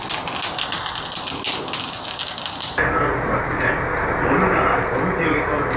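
Rice frying in a nonstick pan, crackling faintly with scattered sharp crackles as its bottom crisps. About halfway through the sound changes abruptly to a duller, muffled murmur.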